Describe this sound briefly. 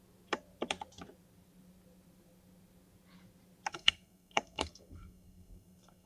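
Key presses on a mechanical keyboard with tall keycaps: short bursts of quick clacks separated by pauses.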